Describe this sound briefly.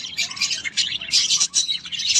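A flock of budgerigars chattering and warbling without a break.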